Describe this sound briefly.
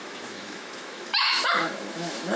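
Cavalier King Charles Spaniel puppies barking while play-fighting.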